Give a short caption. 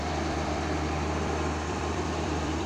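Caterpillar D6G crawler bulldozer's six-cylinder diesel running steadily under load as it pushes earth, with a high squeal that wavers in pitch.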